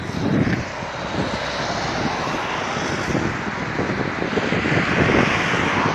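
A passing motor vehicle's steady rush that swells to a peak about four and a half seconds in and then eases, with wind gusts thumping on the microphone near the start and end.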